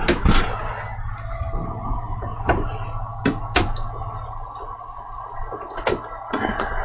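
Scattered light clicks and knocks, about eight at irregular intervals, from hands handling a PlayStation 4 Pro console and plugging in its power lead.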